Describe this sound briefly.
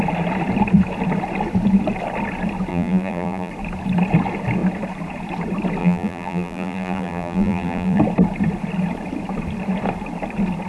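War canoe being paddled hard by its crew: paddle blades dipping and splashing stroke after stroke, with water washing along the hull.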